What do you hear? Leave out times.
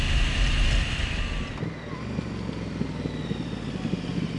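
Triumph Street Scrambler 900's water-cooled parallel-twin engine through a Vance & Hines slip-on silencer.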